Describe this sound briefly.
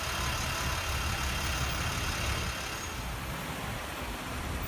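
City street traffic: car and truck engines running and passing.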